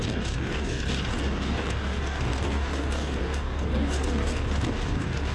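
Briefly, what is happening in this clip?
Wind rushing over the microphone and a motor scooter's engine running as it rides along a rough, potholed road.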